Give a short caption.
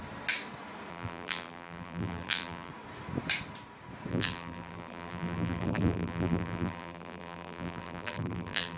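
Graviner OMD Mk5 oil mist detector unit running on test.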